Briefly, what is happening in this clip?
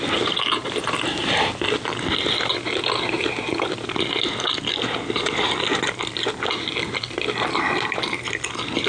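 A person chewing and biting into a bacon cheese hot dog and fries, with many short wet smacks and clicks of the mouth.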